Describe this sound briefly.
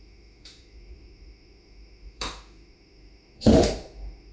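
Oxyfuel torch being readied and lit to heat a steel cutter for hardening.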